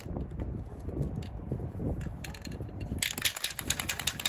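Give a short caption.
An aerosol spray-paint can being shaken, its mixing ball rattling inside in fast runs of clicks with short pauses between.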